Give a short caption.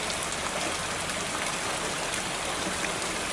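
Steady rain falling on a roof, an even continuous patter.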